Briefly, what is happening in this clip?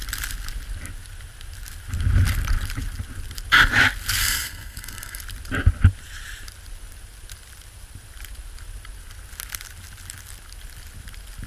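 Welsh corgi digging into a packed snow mound: scraping and crunching snow, with several sharp knocks, over a steady low rumble on the microphone.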